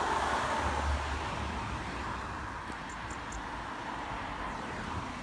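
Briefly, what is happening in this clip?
Road traffic going past close by.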